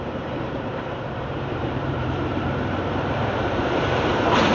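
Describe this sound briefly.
Amtrak passenger train led by a GE Genesis diesel locomotive approaching and passing at speed.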